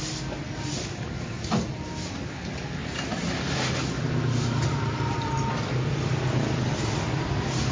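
Busy market background: a steady low hum, like a motor running close by, that grows louder about halfway through, with one sharp knock about one and a half seconds in.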